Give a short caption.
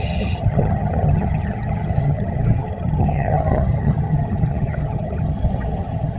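Scuba diver breathing through a regulator underwater.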